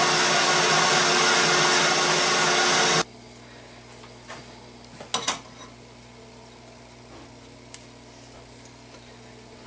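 Metal lathe running under power, its carbide tool turning the outside diameter of a cast iron backing plate: a steady machine hum with cutting noise that cuts off suddenly about three seconds in. Then a quiet hum with a few light clicks as a micrometer is handled and set on the part.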